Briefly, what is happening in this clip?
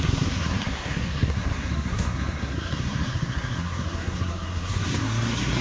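A motorcycle engine idling steadily, a low even hum, with a few faint clicks over it.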